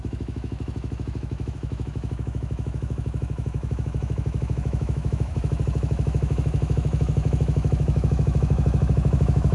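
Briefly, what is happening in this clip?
Yamaha WR250X's 250 cc single-cylinder four-stroke engine idling steadily through an FMF aftermarket silencer.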